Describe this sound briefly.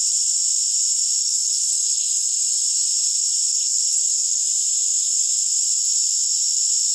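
Chorus of crickets, a continuous high-pitched trilling that stays level throughout.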